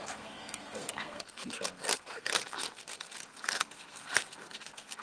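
Fish being scaled on a boti, a fixed upright blade: a string of sharp, irregular scrapes and clicks as the scales are scraped off against the metal.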